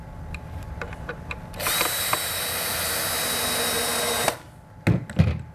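Power drill driving a screw into the wooden roof of a bluebird box, running steadily for about two and a half seconds and then stopping abruptly. Two quick knocks follow shortly after.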